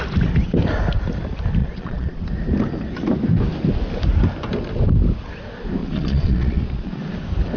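Wind buffeting the microphone on a small fishing boat: a low, uneven rumble with scattered knocks, the strongest about half a second in and again about four and a half seconds in.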